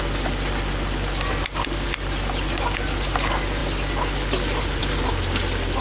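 Metal spatula clacking against a wok while coconut strips are stirred: a few sharp knocks, the loudest a quick cluster of three about two seconds in. Birds chirp throughout in the background.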